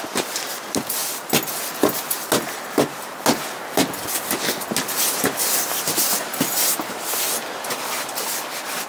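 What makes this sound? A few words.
footsteps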